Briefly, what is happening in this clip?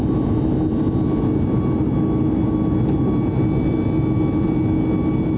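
Cabin noise of a Boeing 737 MAX 8-200 in flight: its CFM LEAP-1B jet engines and the rush of air make a steady drone, with a few steady whining tones on top, heard from a window seat over the wing.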